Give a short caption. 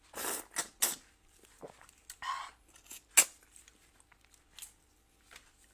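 Close-miked sounds of eating raw red shrimp: shells cracking and tearing as they are pulled apart, and a short wet sucking at a shrimp head.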